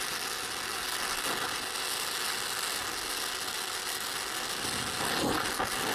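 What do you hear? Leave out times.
Gas welding torch flame hissing steadily as it melts steel to fill a spot where the weld burned through, with a few light knocks of metal on metal.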